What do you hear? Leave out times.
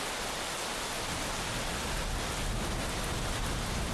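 Steady rain with thunder.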